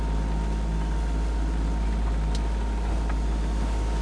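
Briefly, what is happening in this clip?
A sailing yacht's inboard engine running at a steady drone under way.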